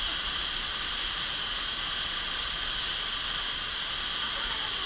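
Waterfall's falling water making a steady, even hiss.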